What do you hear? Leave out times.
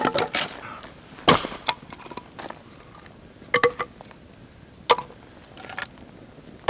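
Dry firewood sticks being worked with a knife: rustling and scraping.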